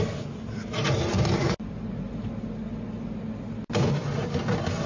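Kitchen handling noise as a metal baking tray goes into an oven: clatter and scraping, then a sharp knock about four seconds in.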